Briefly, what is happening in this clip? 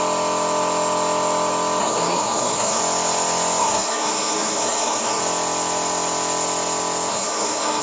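Steady machine running noise with a constant whine, from the engine-cleaning work in an open car engine bay.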